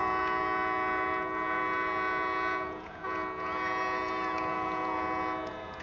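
Horns sounding together in a loud chord of several pitches: two long blasts, the second starting about half a second after the first breaks off about two and a half seconds in.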